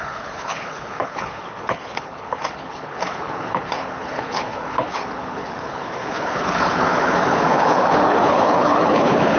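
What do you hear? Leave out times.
Kitchen knife knocking on a cutting board in sharp, irregular strokes while mincing fish meat.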